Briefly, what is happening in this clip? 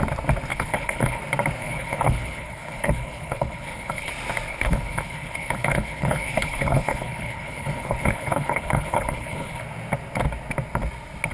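BMW F650GS Dakar's single-cylinder engine running steadily at low speed on a rough gravel track, with frequent irregular knocks and rattles as the bike jolts over stones and potholes.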